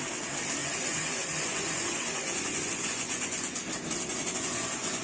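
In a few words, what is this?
motorcycle engine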